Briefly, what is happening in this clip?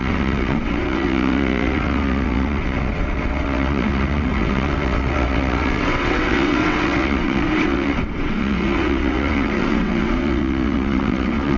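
Race car engine at racing speed, heard from inside the cockpit, its revs climbing and falling over and over through gear changes, over a steady rush of wind and road noise.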